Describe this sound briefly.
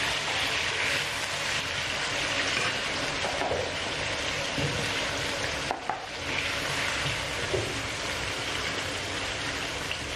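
Cubed eggplant sizzling as it fries in oil in a wok, stirred with a metal spatula that scrapes the pan now and then.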